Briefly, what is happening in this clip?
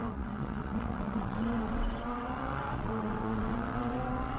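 Lotus Exige Cup PB-R race car engine heard from inside the cockpit, accelerating hard and shifting up several times.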